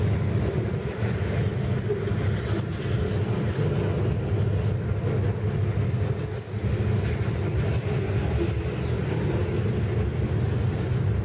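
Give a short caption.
Freight train's steel-wheeled ballast hopper cars rolling past close by: a steady heavy rumble of wheels on rail. Clicks of wheels over the rail join in later.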